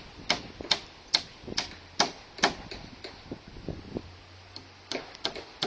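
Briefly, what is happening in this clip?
Hammer driving nails into wooden roof battens.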